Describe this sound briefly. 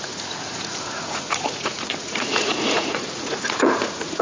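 Korean beef sizzling faintly on a hot tabletop griddle, a steady hiss.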